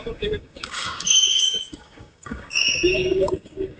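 Basketball gym sounds during a free throw: a ball bouncing on the wooden court, two brief high sneaker squeaks about a second and a half and three seconds in, and faint voices in the hall.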